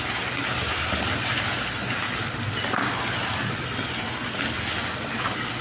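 Chicken pieces sizzling in oil and liquid in a pot as a wooden spatula stirs them, with a few light knocks of the spatula against the pot, the clearest about two and a half seconds in.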